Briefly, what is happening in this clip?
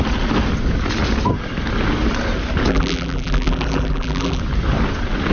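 Full-suspension mountain bike (2020 Rocky Mountain Instinct BC) descending a rough trail: the low rumble of tyres on dirt and wind buffeting the camera microphone, with constant clattering and knocking as the bike hits roots and rocks.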